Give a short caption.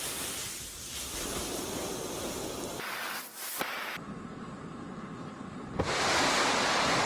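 Burning oil flaring up out of a wok after water hits the hot oil: a loud, continuous rushing roar of fire with spattering.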